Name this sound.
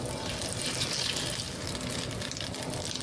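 frying oil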